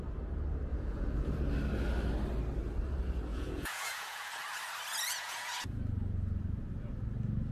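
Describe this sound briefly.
Busy pedestrian street ambience: indistinct voices of passers-by over a steady low rumble.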